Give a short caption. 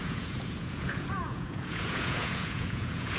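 Low, steady drone of the Towada-class supply ship's diesel engines carrying across the water.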